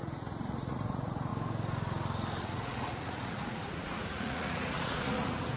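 A motor vehicle engine running and passing by, with a fast low pulsing at first and then a rising rush of noise that is loudest about four and a half seconds in.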